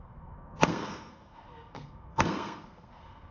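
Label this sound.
pistol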